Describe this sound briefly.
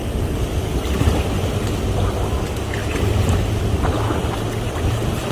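Wind rumbling across the microphone over moving river water, with a few faint taps.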